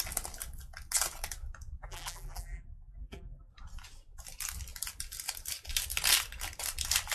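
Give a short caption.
Plastic wrapping crinkling and tearing in irregular bursts as sealed trading card boxes and packs are torn open.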